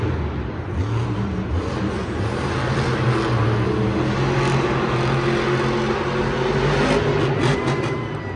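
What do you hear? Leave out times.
Monster truck engine running and revving, its pitch rising and falling as the throttle is worked.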